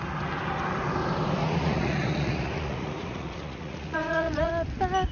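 A car passing along the street, its tyre and engine noise swelling and fading over about three seconds. Near the end, a woman hums a few held notes.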